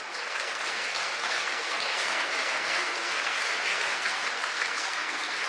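An audience applauding: steady clapping from many hands, with no break.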